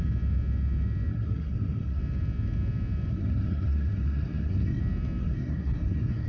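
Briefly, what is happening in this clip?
Jet airliner cabin noise heard from a window seat: the engines running with a steady high whine over a continuous low rumble as the plane taxis on the ground.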